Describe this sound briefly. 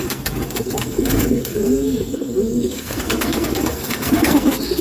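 A flock of domestic fancy pigeons cooing continuously, many birds calling over one another. A few brief bursts of noise break in.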